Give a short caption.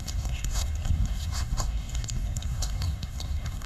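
A bamboo stick being pushed lengthwise through a whole raw fish to skewer it for grilling. Light scattered ticks come first.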